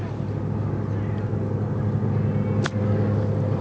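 A golf ball struck once with a club: a single sharp click nearly three seconds in, over a steady low hum.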